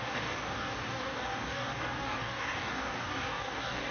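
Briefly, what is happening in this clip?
A concrete mixer truck and a Putzmeister trailer concrete pump running together while concrete is pumped: a steady, even engine drone with a constant hum and a noisy wash of machinery, holding level with no breaks.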